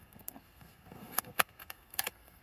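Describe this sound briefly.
Short sharp clicks and knocks of a charcoal-briquette foot warmer (mametan anka) case being handled: its lid and clasp latch clicking shut and the case knocking about. There are about a dozen of them.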